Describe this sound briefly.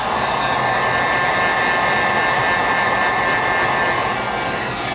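Handheld heat gun running steadily, its fan blowing hot air over hot-glued motor wires to remelt the glue smooth.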